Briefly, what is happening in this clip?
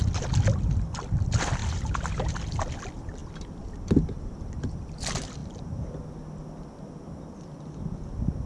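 Hooked largemouth bass splashing at the surface beside a kayak: a run of short splashes and water slaps.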